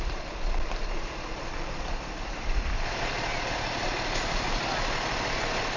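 Diesel engine of a truck towing a boat trailer, running as the rig moves slowly, with a steady low rumble. A brief high hiss comes about four seconds in.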